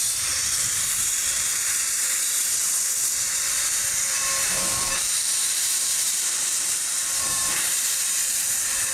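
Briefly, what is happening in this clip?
Norfolk & Western No. 475, a 4-8-0 steam locomotive, hissing steam steadily.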